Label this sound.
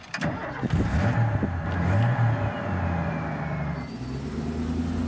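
car engine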